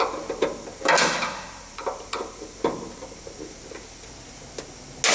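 Flathead screwdriver prying at the spring clip on a bonnet strut's end fitting: a run of small metallic clicks and scrapes, with a loud metallic snap about a second in and another near the end, where the clip springs off.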